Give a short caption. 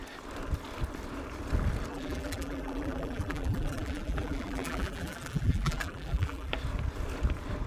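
Mountain bike riding fast down a dirt trail: the tyres rumble over the ground and the bike rattles and knocks over bumps, with wind buffeting the microphone.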